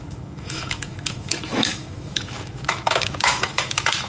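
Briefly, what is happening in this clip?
Scattered light plastic clicks and rustling from small plastic mini vanity eyelash cases being handled and opened.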